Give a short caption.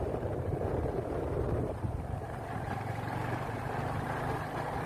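Motorcycle engine running while riding.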